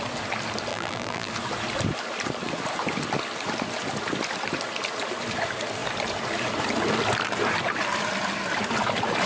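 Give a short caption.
Water swirling and draining down a whirlpool hole.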